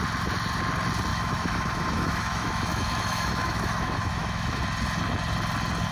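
Allis-Chalmers Model G tractor's four-cylinder engine running steadily while it pulls a hoe bar through the soil.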